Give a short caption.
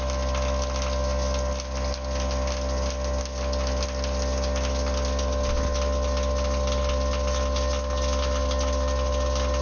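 Homemade fly cutter in a CNC mill spindle turning at 4000 RPM, taking a wide facing pass across a metal block: a steady machine whine, with a high tone, over the dense, even crackle of the cut.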